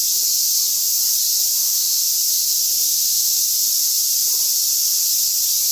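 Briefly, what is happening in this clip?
A dense chorus of summer insects buzzing steadily at a high pitch.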